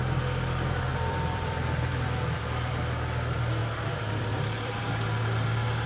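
Honda del Sol's four-cylinder engine idling steadily as the car creeps forward at low speed.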